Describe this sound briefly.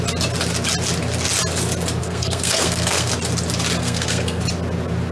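Foil wrapper of a trading-card pack being torn and crinkled open by hand: faint, irregular crackling with a few sharper rips, over a steady low electrical hum.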